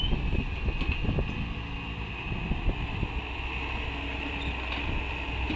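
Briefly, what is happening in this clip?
Komatsu PC excavator's diesel engine running steadily with a low rumble.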